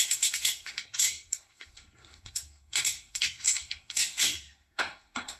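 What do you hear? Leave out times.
Ratcheting plastic pipe cutter clicking in quick runs as its handles are squeezed to cut through grey plastic Hep2O pipe.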